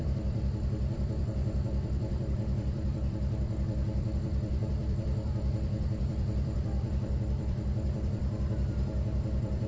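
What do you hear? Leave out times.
A river cruise ship's engine running steadily: an even low throb with a fast pulse.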